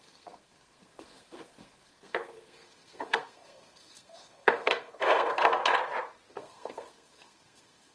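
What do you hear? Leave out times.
Wooden chisel rack loaded with chisels being handled and set into a tool cabinet: scattered wooden knocks and clicks.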